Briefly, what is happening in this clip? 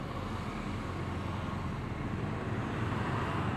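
Motor vehicle engine running, growing gradually louder.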